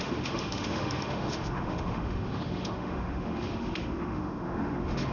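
Steady low rumble of motorboat engines and choppy lake water, with a few faint clicks scattered through it.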